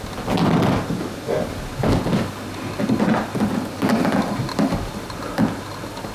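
Maine Coon kittens' paws and claws scuffling and scratching on a fabric-covered cushion as they jump and bat at a teaser toy. The sound comes in irregular rustling bursts, the loudest about half a second in, with a sharp click near the end.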